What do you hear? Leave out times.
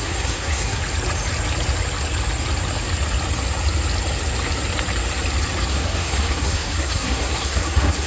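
Koi pond water running and trickling steadily, over a steady low rumble.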